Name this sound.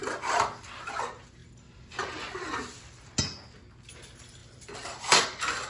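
floor scraper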